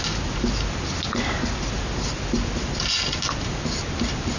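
Sharpie felt-tip marker writing on a small paper card: short scratchy strokes of the tip across the paper, a quick cluster of them about three seconds in.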